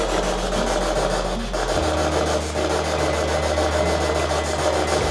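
Steady scratchy static hiss over a low electrical hum, the hum shifting to a slightly higher pitch about one and a half seconds in.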